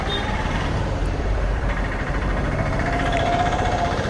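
Motorcycle engine running steadily under way, with road and traffic noise; a faint thin whine comes and goes twice.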